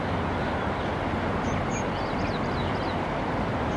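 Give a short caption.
Whitewater rapids of a rocky river rushing steadily, with small birds chirping now and then above the water.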